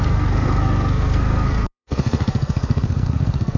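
Yamaha MT-15's single-cylinder engine running as the motorcycle rides slowly in second gear over a muddy dirt track. The sound cuts out briefly about halfway, then returns as a steady train of low, evenly spaced firing pulses.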